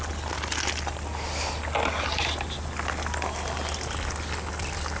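A large pot of goat-trotter soup at a hard boil over a high wood fire: irregular crackling and popping over a steady low rumble, with one sharper knock about two seconds in.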